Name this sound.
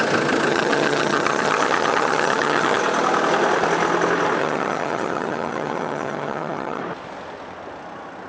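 car engine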